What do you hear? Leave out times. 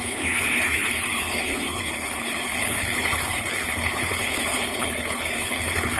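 Honda TRX450ER quad's single-cylinder four-stroke engine running while under way, over a steady hiss of wind and tyres on gravel.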